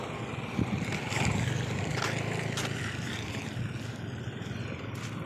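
Wind rumbling on a handheld phone's microphone, with rustling and a few sharp knocks from handling, the loudest about half a second in.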